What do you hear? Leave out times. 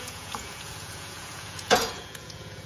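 Onions, dals, mustard seeds and dried red chillies frying in a metal kadai, with a steel spoon scraping and clicking against the pan as they are stirred.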